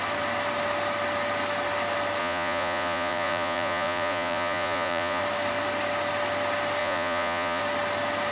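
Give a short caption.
Vax Platinum Power Max carpet washer's suction motor running steadily: a constant rushing hiss with a steady whine.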